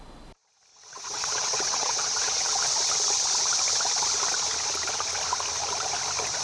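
Running water like a babbling stream, fading in about half a second in and then running steadily: an even hiss with many small trickling crackles.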